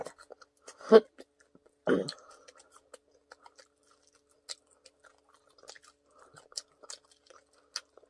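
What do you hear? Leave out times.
Close-miked chewing of crispy fried chicken: wet mouth smacks and small clicks, with a few louder crunches.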